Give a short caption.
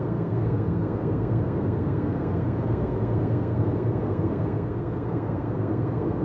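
Steady road and engine noise of a car driving at speed, heard from inside the cabin, unchanging throughout.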